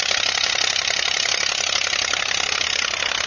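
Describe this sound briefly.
Deperdussin monoplane's three-cylinder Anzani engine running at full power, a loud, rapid, rattling beat as the aircraft lifts off and flies low past.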